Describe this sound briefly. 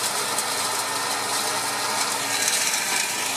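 Softrack tracked tool carrier's engine running steadily under load while its front flail mower-collector cuts grass and bracken and blows the cuttings up the chute, a dense steady machine noise over a steady engine hum.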